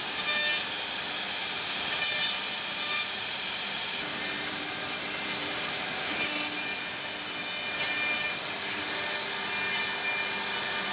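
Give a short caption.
Four-head CNC mortising machine's router spindles running and cutting mortises in wooden rails.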